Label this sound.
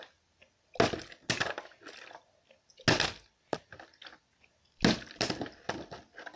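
water bottle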